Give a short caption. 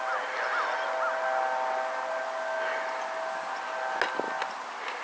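A football smacking into a punter's hands as he catches a long snap.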